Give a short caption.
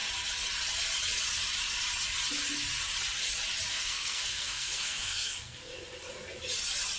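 A steady hiss like running water, in two stretches.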